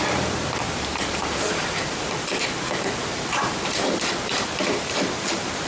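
Irregular small clicks and light taps of a Phillips screwdriver and tiny screws, with small metal parts being handled, as screws are taken out inside an open MacBook Pro.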